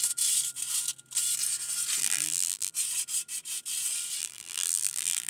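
Sandpaper rubbed back and forth by hand across the friction face of a Ford Ranger's flywheel, scrubbing off glazed clutch-lining residue. It is a steady, hissing scrape with a few brief pauses, and it stops just before the end.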